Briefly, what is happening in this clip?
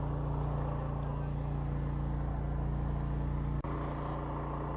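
Electrofishing boat's motors running at a steady drone, holding an even pitch as the boat idles along.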